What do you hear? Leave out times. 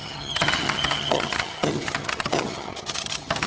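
Aerial fireworks going off in a continuous barrage.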